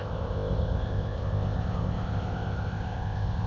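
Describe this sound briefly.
2007 Bobcat A300 skid steer's diesel engine running as the machine drives and turns, its pitch rising and dropping several times as the revs change.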